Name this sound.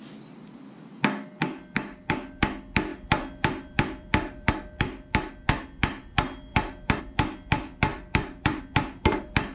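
hammer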